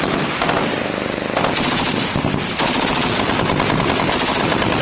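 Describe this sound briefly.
.50 caliber belt-fed machine guns firing long, continuous automatic bursts.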